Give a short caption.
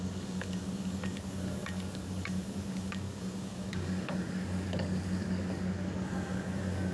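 A grease gun pumping grease into a forklift's grease nipples.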